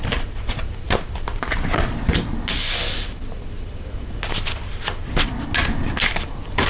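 Tarot cards being handled and laid down one by one: a run of sharp card snaps and flicks, with a short sliding rustle about two and a half seconds in.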